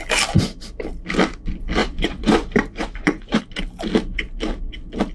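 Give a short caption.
Crunching and chewing of a crisp fried cheese stick.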